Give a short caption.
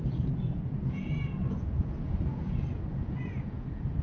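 A kitten mewing.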